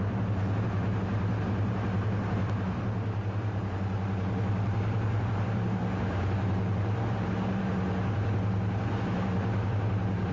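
Class 55 Deltic locomotive's two Napier Deltic two-stroke opposed-piston diesel engines idling loudly and steadily, with a deep, even drone.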